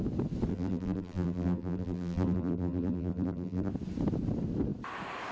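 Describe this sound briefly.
Strong wind buffeting the microphone in loud, gusty rumbles, with brief lulls.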